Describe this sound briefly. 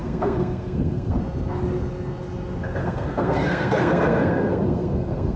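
Heavy anchor chain clanking and scraping against steel as a hydraulic deck crane shifts it, over a steady machinery rumble.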